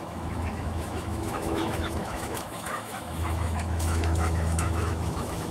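German Shepherd dog panting as it runs up close, with scattered light ticks and patter. A steady low rumble sets in about halfway through.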